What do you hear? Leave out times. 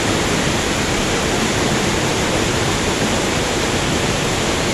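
River water rushing over rocks and rapids.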